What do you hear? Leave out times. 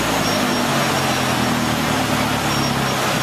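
Engine of a modified off-road 4x4 competition vehicle revving as it wades through river rapids, over the steady rush of fast-flowing water.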